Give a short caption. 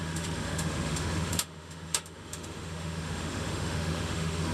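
A Dodge 318 V8 in a 1970 D100 pickup running steadily, heard from inside the cab, with a few short drops in level.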